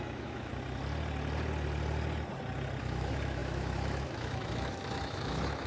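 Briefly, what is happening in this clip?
JCB 3DX backhoe loader's diesel engine working under load, with a steady whine over the engine note while it digs soil.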